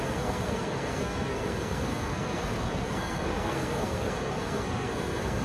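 A steady, unchanging rumble with a hiss above it, of the kind a vehicle in motion makes.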